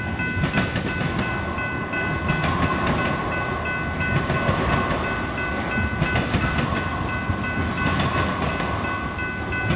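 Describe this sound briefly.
Freight train of tank cars rolling past at close range: a steady rumble of steel wheels on rail, clacking over rail joints again and again, with a steady high ringing tone over the top.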